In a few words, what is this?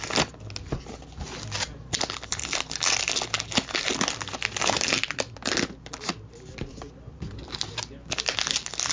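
card pack wrapper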